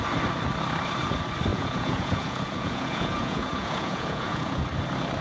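Helicopter idling on the ground with its rotor turning: a steady turbine whine over a dense low rumble.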